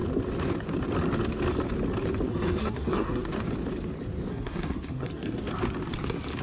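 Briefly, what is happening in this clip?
Electric mobility scooter rolling along a rough asphalt street: a steady rumble of motor and tyres, with frequent small clicks and rattles from the scooter and its load.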